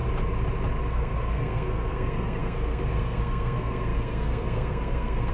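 Massey Ferguson 5S.145 tractor's four-cylinder diesel engine running steadily as the tractor drives slowly forward, heard from inside the cab: a low rumble with a steady whine over it.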